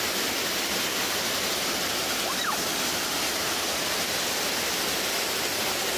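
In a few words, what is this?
rushing water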